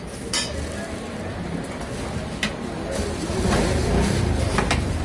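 Metal serving utensils clinking against a cooking pot, a few sharp clinks a couple of seconds apart, over a steady low background din that grows a little louder past the middle.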